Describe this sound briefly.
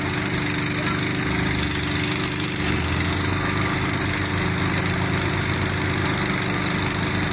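An engine running steadily without change in speed.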